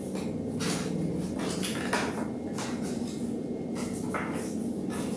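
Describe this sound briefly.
Paper rustling and crinkling as fingers handle and adjust a paper bag's paper-strip handles, with scattered crisp crackles.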